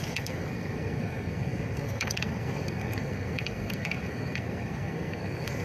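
Steady low outdoor noise, like wind buffeting the microphone, with a few short sharp clicks scattered through it: a single one about half a second in, a close pair near the middle, and several more later on.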